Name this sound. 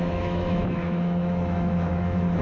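boat motor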